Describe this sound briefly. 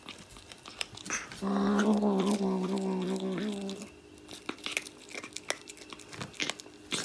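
White kitten chewing and crunching on a boiled snake, with sharp crackling bites throughout.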